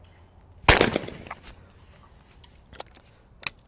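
A single shotgun shot from an over-under skeet gun about a second in, ringing off briefly, followed by a few faint clicks.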